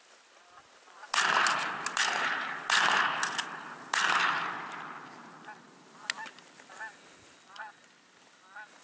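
Four sharp shotgun bangs in quick succession over about three seconds, each trailing off in a long echo. After them, a few short separate honks from flying geese.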